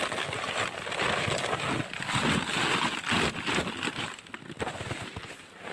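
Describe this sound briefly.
Gear being handled and packed into a plastic sled on snow: irregular rustling, clattering and knocks.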